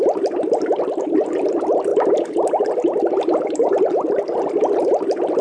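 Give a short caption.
Aquarium air bubbles rising through water in a steady stream, a continuous bubbling made of many quick blips that each rise slightly in pitch.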